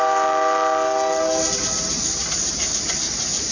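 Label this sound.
train horn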